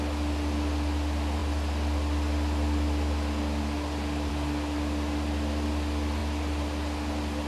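Steady low hum and hiss with a faint constant tone: room tone.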